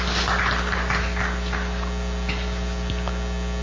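Steady low electrical mains hum, with faint soft noises over the first two seconds and a single light click a little after three seconds in.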